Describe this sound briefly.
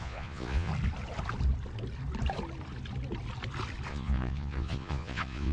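Sea water sloshing and splashing right at the microphone as a grey whale surfaces just below the surface and water washes over its back, over a steady low rumble.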